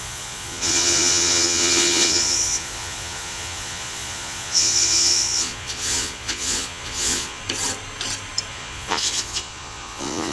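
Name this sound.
metal lathe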